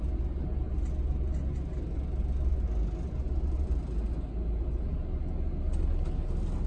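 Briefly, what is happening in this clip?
Cabin noise inside a Scania double-decker coach.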